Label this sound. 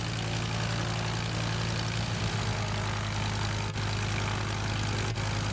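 radial engine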